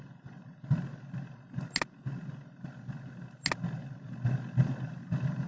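Two sharp computer mouse clicks about a second and a half apart, over a faint low background rumble.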